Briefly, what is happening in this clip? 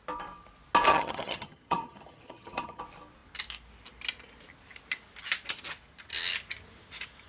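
Metal sockets and tools being handled, clinking and knocking irregularly, with a few of the knocks ringing briefly.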